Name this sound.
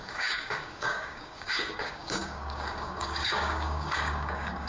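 cards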